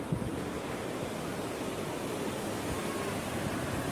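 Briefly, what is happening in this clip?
Steady rushing of the Zayanderud river pouring through the sluice channels of the Khaju Bridge weir.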